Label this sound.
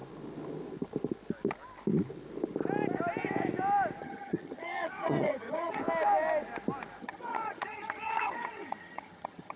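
voices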